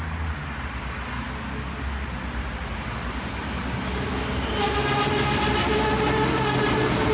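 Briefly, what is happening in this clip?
PESA SA133 diesel multiple unit approaching and braking into a station.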